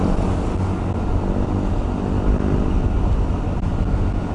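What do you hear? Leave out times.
Motorcycle engine running at riding speed in traffic, with wind rushing over the action camera's microphone and the noise of surrounding vehicles.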